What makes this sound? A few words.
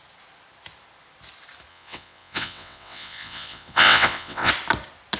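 card pack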